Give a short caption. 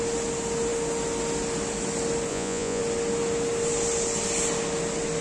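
Steady industrial drone of machinery inside a steel smelter hall.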